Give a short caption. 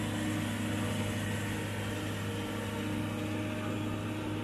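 John Deere 7250 self-propelled forage harvester running steadily while chopping corn, a constant engine hum with a low drone.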